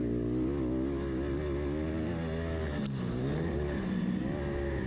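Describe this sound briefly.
An 85cc-class motocross bike's engine, heard up close from a camera on the bike, revving up and dropping off again and again as the rider accelerates, shifts and backs off.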